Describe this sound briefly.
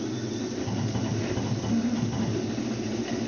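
A steady low mechanical hum and rumble.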